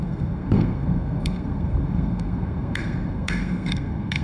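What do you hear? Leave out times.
Sharp clicks and snaps of small plastic parts being pried apart and handled, about eight in all.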